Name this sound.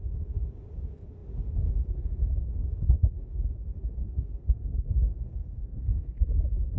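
wind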